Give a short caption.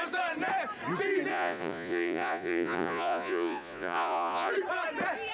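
A crowd hollering and shouting together, many loud voices overlapping and rising and falling in pitch.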